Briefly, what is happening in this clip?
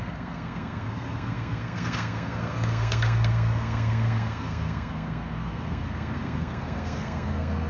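Steady low rumble of road traffic.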